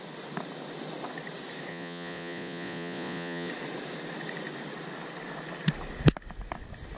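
Surf washing steadily over sea rocks while a spinning reel is wound in. About five and a half seconds in come several sharp knocks, one of them loud, over a low rumble, as the gear is handled.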